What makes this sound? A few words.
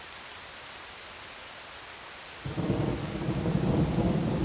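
thunderstorm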